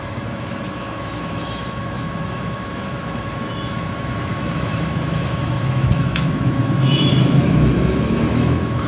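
Steady background hum with a low rumble that grows louder through the second half, and a single sharp click about six seconds in.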